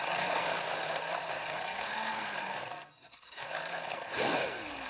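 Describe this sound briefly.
SLA 3D-printed twin-screw compressor, spun by an electric motor, revved up and down over and over. Its pitch rises and falls in quick sweeps, with a few longer spells held at a steady speed.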